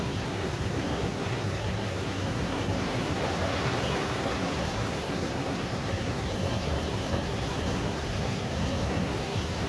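Creek water rushing over rock ledges and small cascades: a steady, even rush that grows slightly louder about three and a half seconds in.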